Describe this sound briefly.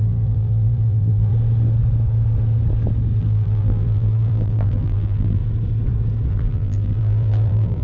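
A steady low engine drone at a constant pitch, with scattered knocks and clicks over it.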